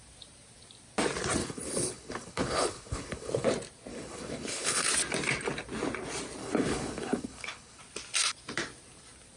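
Close handling noises: soft rustling and crinkling in irregular bursts, with a few sharp clicks or taps.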